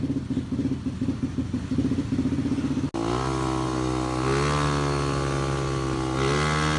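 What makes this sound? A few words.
scooter engine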